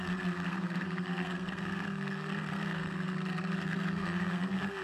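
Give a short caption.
SK450 quadcopter's brushless motors and propellers buzzing loudly in flight, picked up by the camera on its own frame.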